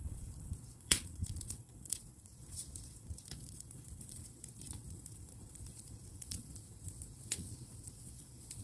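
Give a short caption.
Open fire of dry twigs and branches crackling, with sharp pops at irregular intervals over a low steady rumble.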